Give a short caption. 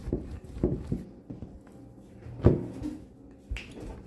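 Irregular knocks and clatter of kitchen dishes, pans and utensils being handled.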